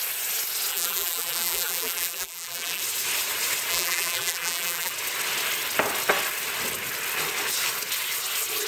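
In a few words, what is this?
boiling syrup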